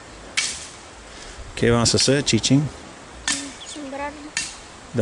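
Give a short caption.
Short snatches of talk with a few sharp clicks in between.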